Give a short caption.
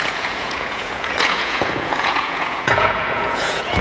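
Ice hockey practice on a rink: skate blades scraping the ice under a steady rink hum.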